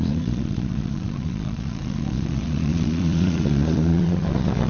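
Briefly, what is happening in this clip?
Motorcycle engine running as it is ridden along a street.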